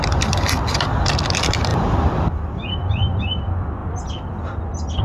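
Light clicks and rustles of hands handling small pump parts. About halfway in the background noise drops suddenly and small birds chirp in short, high, falling chirps.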